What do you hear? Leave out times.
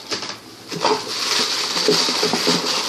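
Clear plastic packaging bags crinkling and rustling as they are handled in a cardboard box, with a few light knocks.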